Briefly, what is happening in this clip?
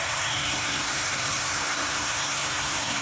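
Makita HP1630 corded hammer drill running steadily at speed, its motor pitch drifting slightly lower.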